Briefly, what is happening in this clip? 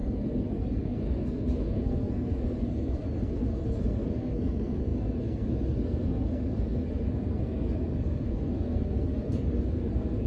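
Cabin noise of an Airbus A350 airliner taxiing.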